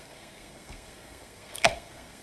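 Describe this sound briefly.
Silicone spatula stirring a runny banana, oil and soy milk mixture in a glass bowl: scattered light clicks and taps against the glass.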